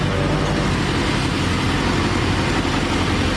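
Steady low rumble of a motor vehicle engine running nearby.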